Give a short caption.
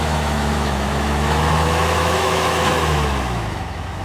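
Bobcat T320 compact track loader's diesel engine running at high revs, its pitch sagging and recovering a few times as it lugs under the load of the bucket digging and pushing dirt.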